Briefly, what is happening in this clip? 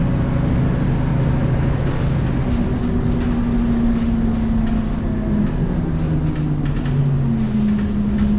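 Scania DC9 230 hp five-cylinder diesel engine of a Scania K230UB bus with ZF Ecomat 6HP502C automatic gearbox, heard from inside the cabin while driving.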